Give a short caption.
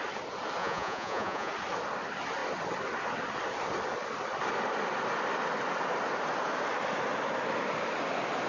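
Surf breaking and washing up a sandy beach in strong wind, with wind buffeting the microphone.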